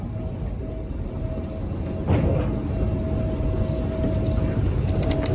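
Steady low rumble of airport terminal background noise with a constant mid-pitched hum, growing a little louder, and a few sharp clicks near the end.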